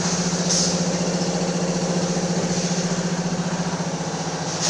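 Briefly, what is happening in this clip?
Tubular-film form-fill-seal bagging machine running: a steady low drone and mechanical hum.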